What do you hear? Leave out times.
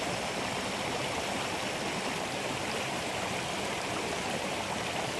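Water of the Kotodaki waterfall and its stream rushing steadily and evenly, with no change in level.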